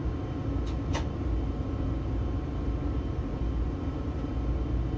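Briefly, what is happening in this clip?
Train horn.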